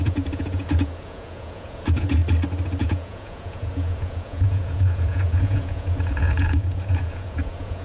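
Typing on a keyboard: quick runs of key clicks in three bursts of a second or two each, the last ending in one sharp click.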